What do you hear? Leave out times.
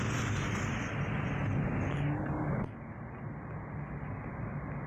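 Heavy rain falling, a steady hiss of noise with a low rumble underneath.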